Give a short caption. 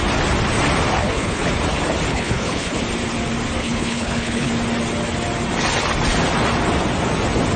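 Stormy sea: a steady rush of wind and surf.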